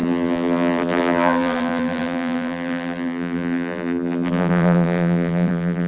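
Race car engine sound: a steady engine note with a falling sweep about a second in, then dropping to a lower pitch near the end.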